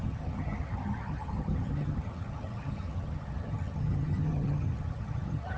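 Low background rumble during a pause in speech, swelling louder for about a second around four seconds in.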